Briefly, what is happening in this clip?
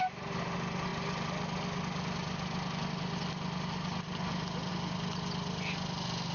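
Semi-truck's diesel engine running steadily as it hauls an oversize concrete girder load at low speed.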